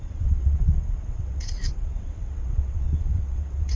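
Two short phone-camera shutter clicks, one about halfway through and one at the end, over a steady low rumble of wind on the microphone.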